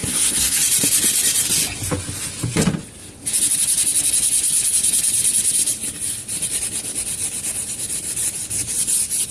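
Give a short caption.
Microfibre dish cloth with cleaning paste scrubbing the grimy metal rim of a frying-pan lid.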